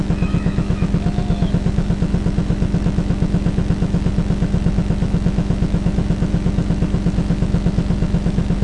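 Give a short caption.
Steady low machine hum with a fast, even pulsing, unchanged throughout.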